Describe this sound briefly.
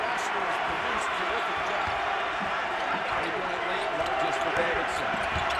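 Basketball arena sound from a hardwood court: a ball dribbling, short high sneaker squeaks and a steady crowd hum.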